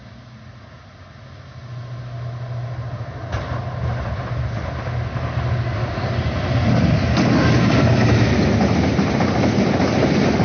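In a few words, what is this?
freight train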